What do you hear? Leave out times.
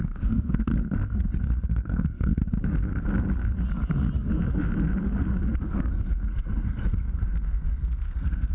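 Wind rumbling on the microphone of a snowboard-mounted action camera, loud and steady.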